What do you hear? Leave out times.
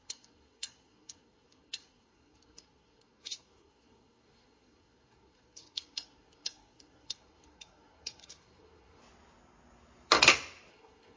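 Small metal clicks and taps from handling an assembled steel compressor discharge valve and probing it with a steel pick.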